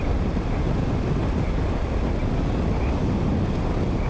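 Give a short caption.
2015 Moto Guzzi Griso at road speed, heard from an onboard camera: a steady, loud rush of wind over the microphone with the engine running underneath.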